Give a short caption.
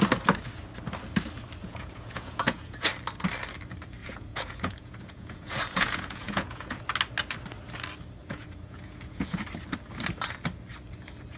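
German Shepherd puppies scuffling in a plastic wading pool: irregular clicks, scratches and rustles of paws and claws on the plastic and of plush toys being pulled about.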